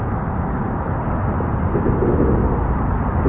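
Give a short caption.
Steady rumble of distant road traffic.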